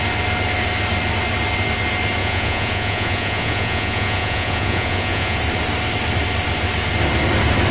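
Bosch WAE20462TR front-loading washing machine in its final spin, the drum turning at a constant speed with a steady motor whine over a low hum.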